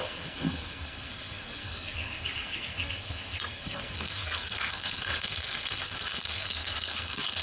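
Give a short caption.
Food frying in a miniature wok.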